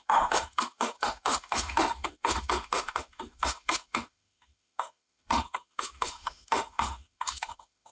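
Spoon beating thin gram-flour (besan) batter in a steel bowl: quick rhythmic strokes, about three or four a second, as the batter is whipped for a couple of minutes to lighten it. The strokes pause briefly around halfway, then resume.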